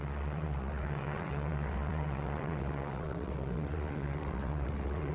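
Propeller aircraft engines droning steadily at a low pitch.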